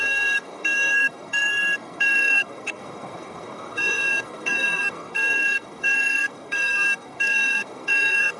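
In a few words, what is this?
variometer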